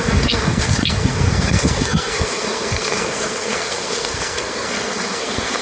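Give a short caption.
A honeybee colony in an open hive humming steadily as the bees crowd between the frames.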